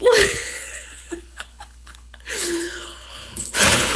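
A woman's gasps and breathy laughter over a steady low hum. In the last second comes a loud wash of splashing bathwater as foam is scooped and thrown, ending in a laughing cry.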